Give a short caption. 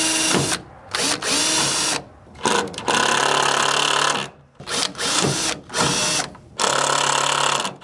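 Makita cordless drill driving screws into a wooden plaque, run in about eight short bursts. Its motor pitch rises as it spins up and falls as the trigger is released.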